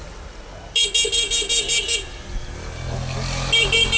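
A motor vehicle's horn sounding in a rapid stutter of beeps for just over a second, then an engine rumble growing louder, with a second short burst of stuttering beeps near the end.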